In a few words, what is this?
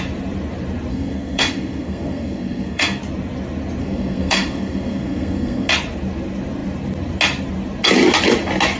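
metronome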